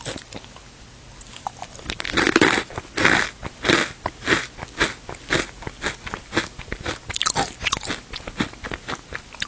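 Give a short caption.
Close-miked crunching and chewing of square potato and sweet potato chips: a quick, uneven run of crisp crackles.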